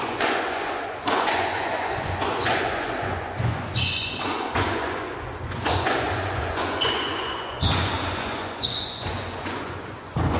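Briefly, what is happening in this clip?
Squash rally: the ball cracks off rackets and the court walls in quick succession, each hit echoing in the enclosed court, with short high squeaks of shoes on the wooden floor.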